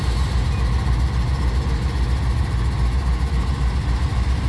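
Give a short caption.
Norfolk Southern diesel locomotives running steadily beside a passing freight train, a deep engine hum throughout.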